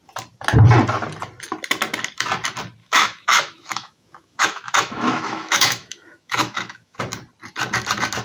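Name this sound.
griptape scraping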